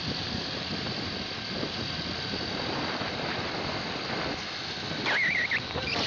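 A motorcycle moving at speed, its engine running under steady wind rush over the microphone. About five seconds in, a short wavering high note sounds briefly, followed by a few sharp knocks near the end.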